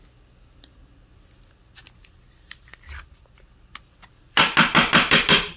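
A sleeved trading card being slid into a rigid plastic toploader, plastic rasping on plastic. Faint handling ticks come first; a little over halfway through there is a quick run of about seven sharp scraping rasps lasting just over a second.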